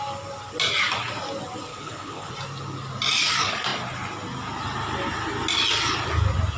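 Metal spoon scraping and stirring through a wok of tapioca-dough snacks frying in hot oil, over a steady sizzle. Three scrapes stand out: about half a second in, midway, and near the end.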